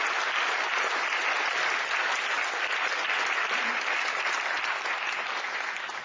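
Audience applauding, with dense, sustained clapping that dies away near the end.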